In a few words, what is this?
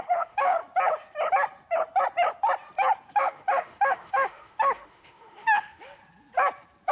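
beagles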